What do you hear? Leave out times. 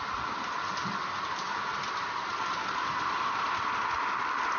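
Model A4 locomotive and coaches running on model railway track, a steady hissing rumble of motor and wheels on rail. It swells as the train passes close.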